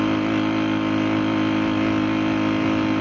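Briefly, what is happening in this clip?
Small 35 cc four-stroke engine running at a steady speed, its pitch and loudness holding constant throughout.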